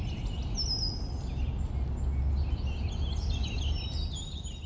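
Birds chirping and trilling in short calls over a low steady rumble of outdoor ambience, beginning to fade out near the end.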